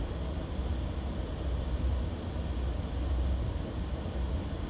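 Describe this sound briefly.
Steady, loud cockpit noise of an Airbus airliner on approach, from airflow and engines, heavy in the low end.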